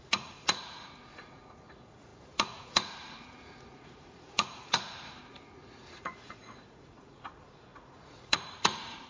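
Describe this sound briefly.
Hammer blows on a steel bolt used as a drift, knocking the propshaft flange off the Haldex coupling.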